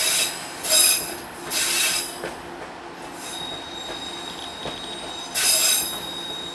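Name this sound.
train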